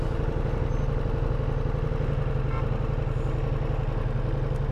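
Ducati Multistrada V4S's 1158 cc V4 engine running steadily at low revs, its pitch unchanging.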